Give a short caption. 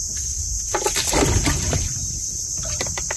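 Steady, high-pitched drone of insects in the shoreline trees.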